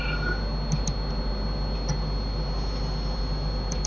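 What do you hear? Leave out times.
Computer mouse buttons clicking a dozen or so times, mostly in quick pairs, over a steady faint electrical hum.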